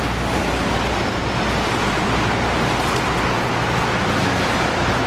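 City street traffic noise: a steady wash of engine and road sound with a low, even engine hum close by.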